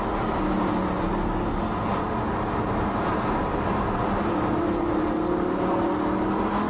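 Car engine and road noise heard from inside the cabin while driving at road speed; the engine note climbs gradually in the second half as the car accelerates.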